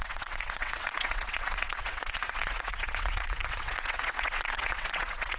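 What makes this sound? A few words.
applause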